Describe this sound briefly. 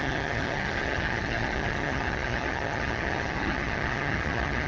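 Steady rushing of flowing creek water, an even hiss that does not change.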